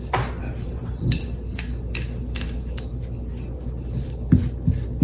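Wooden rolling pin rolling over dough on a silicone baking mat: soft rubbing with scattered light clicks, and a dull thump near the end.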